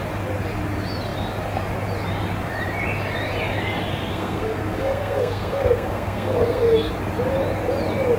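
Garden birdsong: a small bird giving short high chirps every second or so, and from about halfway through a pigeon cooing in a run of low notes.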